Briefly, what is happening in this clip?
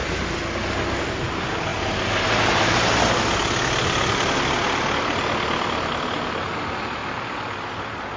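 AŽD 71 level crossing clearing after a train: a low motor hum as the barrier booms lift.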